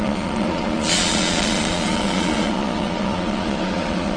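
Steady electrical hum from the repair bench, with a soft hiss of air starting about a second in and lasting under two seconds.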